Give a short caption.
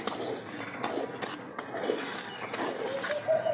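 Metal spatula scraping and stirring granulated sugar into thick khoya in a large metal karahi.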